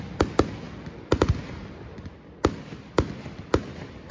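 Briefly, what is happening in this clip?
Fireworks display.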